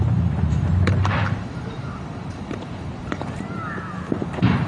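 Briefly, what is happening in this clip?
Sharp cracks and pops of baseball infield practice.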